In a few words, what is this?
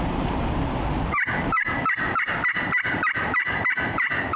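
turkey call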